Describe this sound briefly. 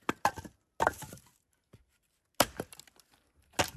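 Axe blows splitting firewood.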